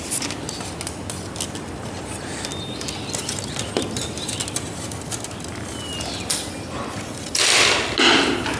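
Light handling sounds of a bamboo kite frame and cloth on a table: scattered faint clicks and taps, then a louder rustling scrape about seven and a half seconds in.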